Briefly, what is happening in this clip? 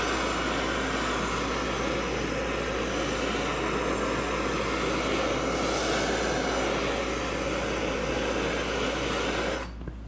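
Handheld propane torch burning with a steady hiss, its flame on an aluminum gimbal housing to expand the metal and break the corrosion bond on a stuck bolt.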